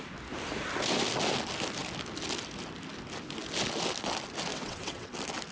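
Dry grass and hay rustling and crackling as rabbits forage and move about in it: irregular soft crunches, with a louder crackling burst about half a second in.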